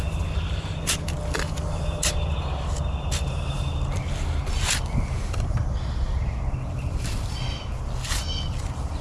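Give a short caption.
A shovel digging into soft, loose compost, with irregular scrapes and knocks as the blade cuts in and the soil is tossed aside.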